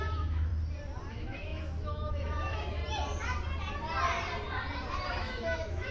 Via Leone Amici, Serra De Conti AN, Italia - Kindergarten exit caught from under an arch
Sony Dr 100 with windscreen (like all my recordings on this map).